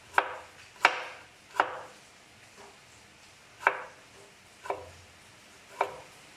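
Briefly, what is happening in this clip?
A chef's knife slicing carrot and eggplant on a wooden cutting board.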